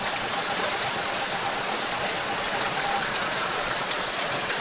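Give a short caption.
Steady rain falling: an even hiss with many scattered drops ticking sharply on nearby surfaces.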